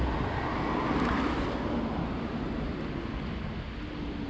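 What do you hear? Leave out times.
Street traffic.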